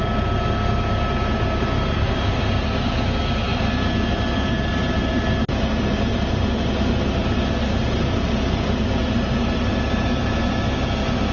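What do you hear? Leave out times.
Helicopter engine and rotor running steadily in flight, heard from inside the cabin: a loud constant drone with a steady high whine over it.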